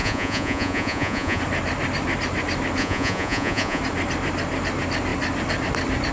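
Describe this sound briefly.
Shetland sheepdog panting softly through an open mouth.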